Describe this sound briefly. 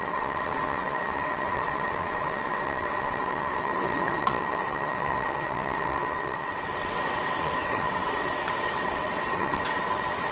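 Milling machine running with a steady whine while a drill bit bores into a metal workpiece.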